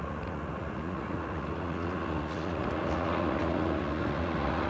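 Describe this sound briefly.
Lead consist of GE ES44DC diesel-electric locomotives, with their V12 engines working, hauling a double-stack intermodal freight train. The deep engine rumble grows steadily louder as the train approaches.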